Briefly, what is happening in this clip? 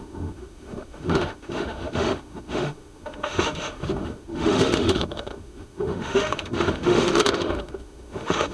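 Chimney inspection camera scraping and rubbing against the inside of the flue as it is pushed up, in irregular bursts of scraping and knocking.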